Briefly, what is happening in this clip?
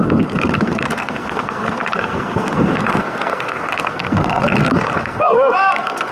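Five-a-side football players calling out to each other across an outdoor pitch.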